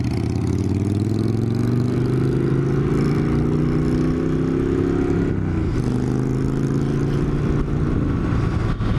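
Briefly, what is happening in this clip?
Cruiser motorcycle's twin-cylinder engine pulling away and accelerating, its pitch rising.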